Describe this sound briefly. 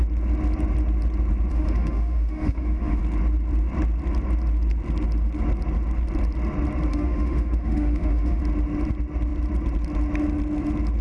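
Wind buffeting the microphone with a heavy low rumble as a mountain bike descends an asphalt road at speed. The tyres hum steadily on the road surface.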